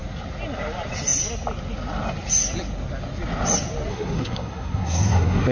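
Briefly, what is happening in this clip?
Diesel truck engines running on a rough, steep dirt road.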